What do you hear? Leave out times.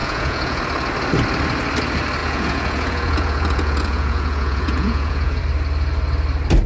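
A 2007 Sterling heavy truck's diesel engine idling steadily.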